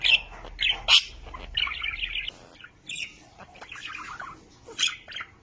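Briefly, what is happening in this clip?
Budgerigars chattering and warbling: a fast, almost unbroken run of chirps, squawks and short whistles with brief pauses.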